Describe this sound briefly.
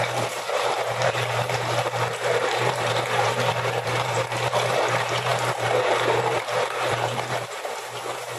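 Electric meat grinder running with a steady motor hum while raw chicken heads are fed through it and ground, giving a wet, rough grinding noise that swells and eases as the load changes.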